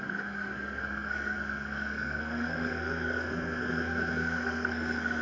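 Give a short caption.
Jet ski engine running under way, with a steady high whine above the engine note.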